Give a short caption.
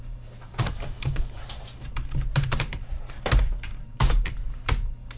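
Computer keyboard being typed on in irregular runs of keystrokes.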